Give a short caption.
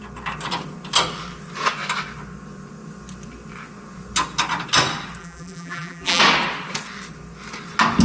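Metal parts handled at a car's rear axle end: scattered light clicks and clinks.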